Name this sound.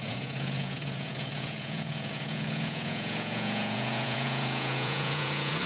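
pickup truck engine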